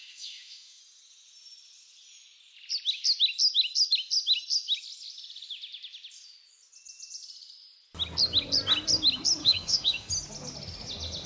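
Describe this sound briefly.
Bird chirping: a soft high warble.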